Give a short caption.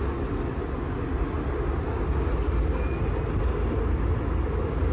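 Wind and distant city road traffic: a steady wash of noise with a strong low rumble.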